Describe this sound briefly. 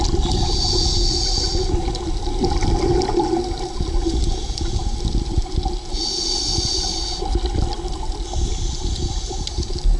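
Underwater sound of a diver breathing on scuba.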